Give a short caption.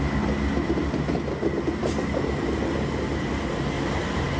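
A string of six diesel-electric freight locomotives running through in consist with a steady deep engine drone that grows fuller as they come alongside, with wheels clicking over the rail joints.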